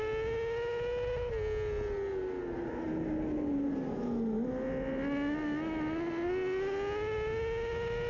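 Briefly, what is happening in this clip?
Winged A-Class sprint car's engine heard from inside the cockpit at racing speed. Its pitch climbs along each straight.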